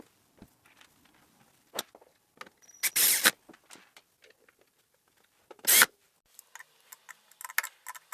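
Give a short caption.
Hand tools reassembling the metal case of an Aracom PRX150-DAG attenuator: screws and tools clink and knock against the case.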